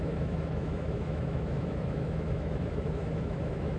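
A steady, unchanging low mechanical hum.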